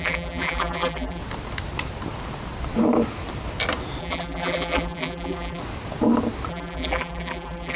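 Light metallic clicks and taps of 8x50R Lebel cartridges being pushed one at a time into the Lebel Model 1886/93 rifle's tube magazine through the open action, with two duller knocks about two and a half and six seconds in.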